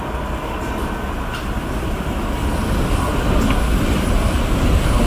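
Airbus A321's twin IAE V2500 turbofan engines at high power as the airliner rolls along the runway, a deep rumble that grows steadily louder.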